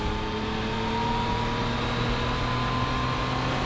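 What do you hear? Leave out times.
Motorcycle engine accelerating up through the gears.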